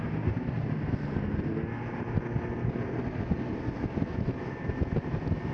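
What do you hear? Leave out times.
The twin outboard engines of an RNLI Atlantic 85 inshore lifeboat running at speed, with heavy wind buffeting on the microphone.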